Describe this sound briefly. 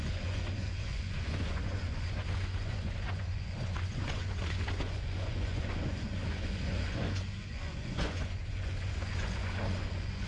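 Wind buffeting the camera microphone on a fast mountain-bike descent, over the rumble of tyres rolling on loose dirt and rock, with scattered knocks and rattles of the bike over bumps.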